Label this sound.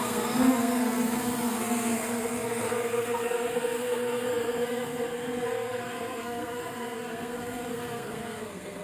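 drone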